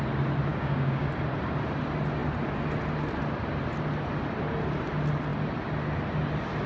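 Steady railway station background noise: a broad rush with a low drone underneath that fades in and out.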